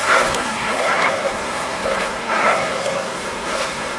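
A domestic cat mewing softly: three or four short, faint mews, each a brief rise and fall in pitch.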